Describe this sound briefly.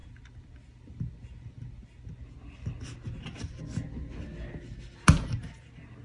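Small handling noises as hands and a thin screwdriver work the rubber diaphragm of a carburetor's vacuum slide on a tabletop: light clicks and rubbing.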